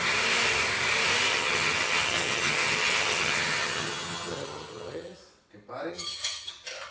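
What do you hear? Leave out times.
Countertop blender blending avocado with sour cream and milk. It runs in two stretches.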